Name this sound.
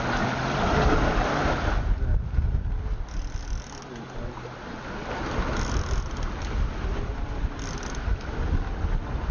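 wind and waves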